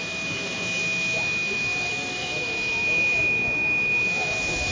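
Steam locomotive hissing as it vents steam, with a steady high-pitched whine throughout. The hiss thins briefly in the second half.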